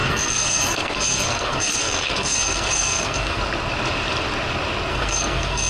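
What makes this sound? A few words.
fishing reel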